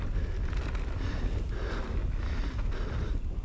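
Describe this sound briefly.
Ibis Oso e-mountain bike running fast down a dirt trail, its knobby tyres rolling over dirt and stones. Heavy wind rumble on the microphone.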